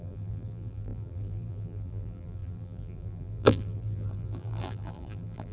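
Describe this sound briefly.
A few sharp plastic clicks as the puddle light housing is pried out of a VW Atlas Cross Sport's front door with a plastic card.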